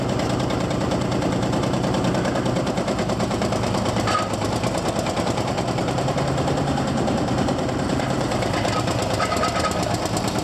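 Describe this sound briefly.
Field Marshall tractor's single-cylinder two-stroke diesel engine running while the tractor is driven, with a fast, even, hard exhaust beat.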